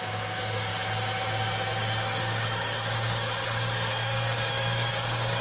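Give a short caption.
Cooling fans of a server power supply running at speed, a steady whir with a whine that rises slightly in pitch, over a low hum: the supply has powered up on mains and is working.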